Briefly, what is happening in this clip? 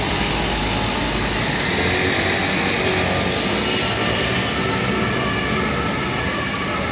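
City street traffic: cars and motor scooters passing.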